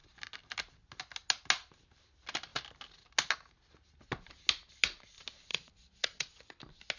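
Plastic screen bezel of an ASUS UX310U laptop being pressed on around its edge, its clips snapping into the lid in many irregular sharp clicks and crackles.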